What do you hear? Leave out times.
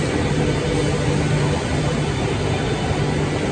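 Two-spindle CNC wood lathe with automatic blank feeding running and turning wooden blanks: a steady machine hum.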